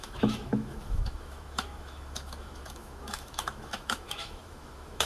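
RAM sticks being unclipped and pulled from an Apple eMac motherboard's memory slots: a scattered run of sharp plastic clicks, bunched more thickly in the second half.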